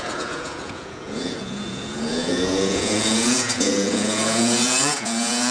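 Kawasaki KX100 two-stroke single-cylinder dirt bike engine revving as the bike is ridden, its pitch climbing in several rising pulls and easing off between them.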